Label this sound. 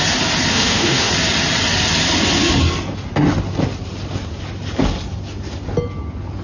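water tap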